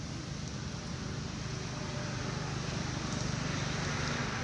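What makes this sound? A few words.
background rumble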